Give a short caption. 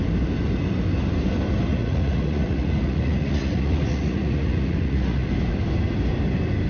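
Florida East Coast Railway intermodal freight train rolling past at a grade crossing: a steady rumble of the cars on the rails, with a few clacks.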